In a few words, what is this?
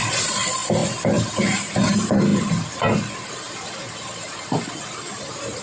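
frying food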